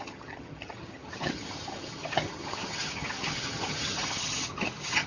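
A dog eating food from a hand, with soft irregular chewing clicks.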